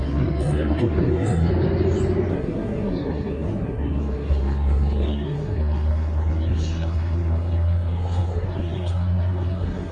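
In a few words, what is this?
birds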